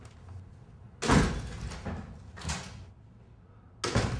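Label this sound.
door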